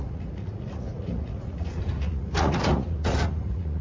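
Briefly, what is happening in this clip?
Cut-out square of a metal garage door panel being worked loose and pulled from its opening.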